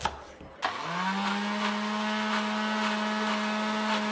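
A knife chops once on a cutting board, and about a second in an electric blender starts up. Its motor spins up briefly, then runs at a steady pitch.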